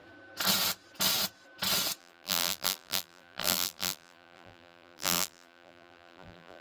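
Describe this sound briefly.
MIG welder stitch-welding the thin sheet-steel rear inner wheel arch of a 1976 BMW E21 body.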